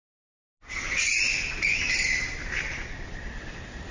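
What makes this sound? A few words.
bat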